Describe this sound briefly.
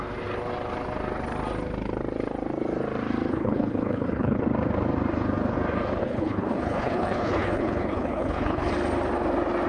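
Kawasaki OH-1 helicopter flying low past: loud rotor and turbine noise with a whine of several tones that bends in pitch as it passes.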